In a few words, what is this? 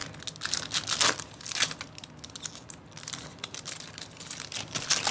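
foil wrapper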